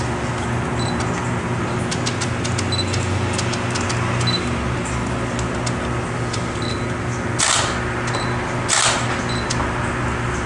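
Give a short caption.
Six sharp double clicks over a steady low hum.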